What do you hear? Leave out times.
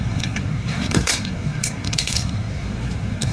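Scattered light metallic clicks and clinks of small screws and printer parts being handled during disassembly of a hot end fan shroud.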